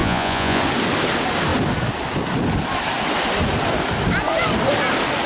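Small waves washing onto a sandy shore, with wind buffeting the microphone in a steady rush. Faint distant voices come through near the end.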